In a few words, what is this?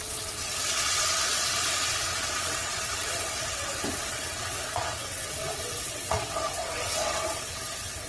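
sizzling food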